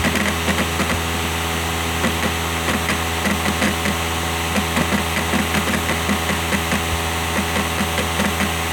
Sound effects > Objects / House appliances
DOS on a laptop copying files from a CD disc, the rhytmic clicking making it sound more like a server. Recorded with my phone.
cd, click, computer, disc, disk, drive, dvd, machine, motor, pc, server